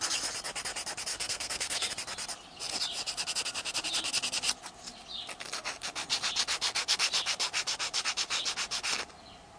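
A folded piece of sandpaper rubbed by hand over a small carved wooden lure body in quick, even back-and-forth strokes, with two short breaks. The sanding stops about eight and a half seconds in, followed by a few faint clicks.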